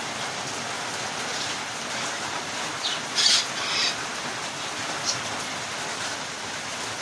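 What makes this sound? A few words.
parrot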